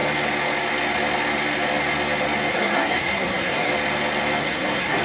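Milling machine running steadily, its spinning end mill side-cutting an aluminium block while it is squared, with a constant motor hum and several steady tones.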